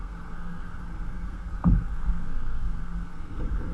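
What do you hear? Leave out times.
Knocks and thumps on a Malibu sit-on-top kayak's hull and deck gear, heard through a camera mounted on the deck, over water lapping against the hull.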